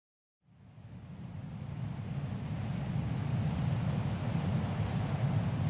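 The sound cuts to dead silence for under a second, then a steady low rumble of background noise fades in over a couple of seconds and holds.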